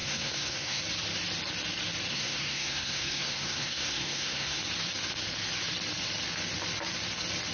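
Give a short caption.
Sliced marinated chicken frying in oil in a nonstick pan.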